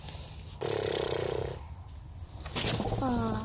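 A young child's voice imitating a tractor engine being cranked over: a raspy, rattling buzz about half a second in, then a falling whine near the end. The pretend engine does not catch.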